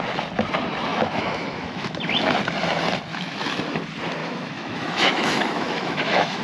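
Soft, scattered rustles and crunches over a steady hiss, from dry chicken manure being scooped from a woven sack and thrown by hand onto dry soil, along with steps on dry grass.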